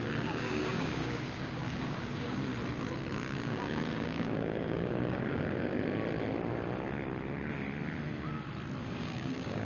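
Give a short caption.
Several dirt bike engines racing, revving up and down in repeated waves as the bikes accelerate and pass.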